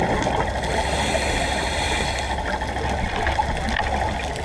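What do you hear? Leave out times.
Scuba diver breathing through a regulator underwater, muffled through the camera's waterproof housing.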